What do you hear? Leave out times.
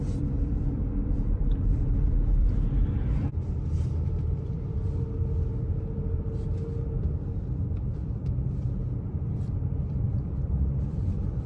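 Car road noise heard from inside the cabin while driving: a steady low rumble of tyres and engine.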